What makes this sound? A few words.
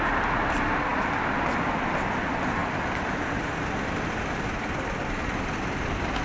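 traffic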